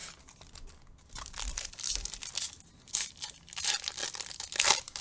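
Trading-card pack wrappers being torn open and crinkled by hand: a run of irregular crackling, tearing bursts, loudest about three seconds in and again near the end.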